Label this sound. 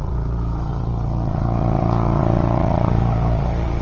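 helicopter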